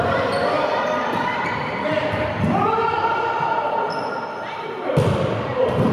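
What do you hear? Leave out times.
Volleyball game in a large echoing gym: players calling out to each other.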